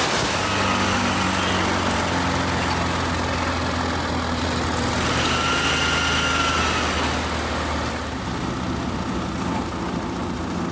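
Vermeer wood chipper's engine running steadily with a low hum; it drops a little in level about seven and a half seconds in.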